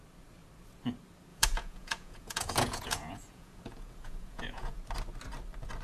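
Irregular light metallic clicks and taps as the small steel end ring and dies of a handheld extruder are handled and picked clean of stuck wax with a small tool.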